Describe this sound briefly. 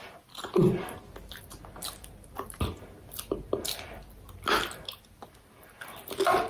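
Close-miked chewing and biting of spicy sauced chicken feet: irregular crunches and wet mouth smacks with short pauses between them.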